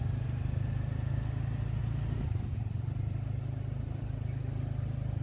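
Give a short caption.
A steady low engine hum with little change in level.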